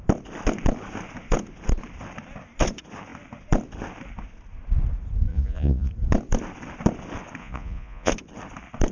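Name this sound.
rifle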